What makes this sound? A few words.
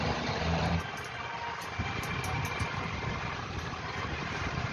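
road traffic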